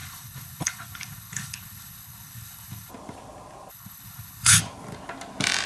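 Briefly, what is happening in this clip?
Plastic K'nex pieces clicking and knocking on a wooden tabletop as they are handled and pressed together.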